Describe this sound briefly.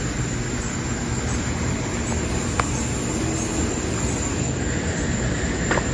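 Evening insects chirring as a thin, steady high tone over a low steady outdoor rumble.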